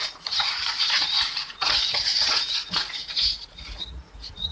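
Sheets of a printed paper rustling as hands turn a page over and smooth it flat, in several brief rustles.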